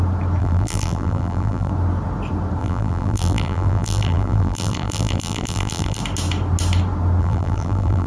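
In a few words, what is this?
push button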